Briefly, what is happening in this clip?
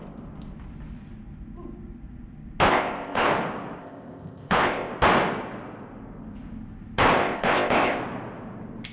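Pistol shots fired rapidly on an indoor range, each ringing with a long echo off the walls: four quick shots.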